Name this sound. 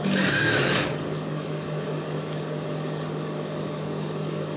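sewing machine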